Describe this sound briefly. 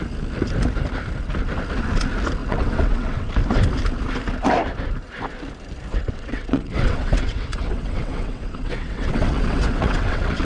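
Bike ridden fast down a rough dirt enduro trail: a steady rumble of wind and tyres over the ground, broken by frequent knocks and rattles as the bike hits roots and rocks.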